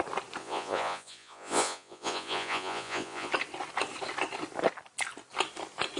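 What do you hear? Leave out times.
A person eating ramen noodles from budae-jjigae, close-miked.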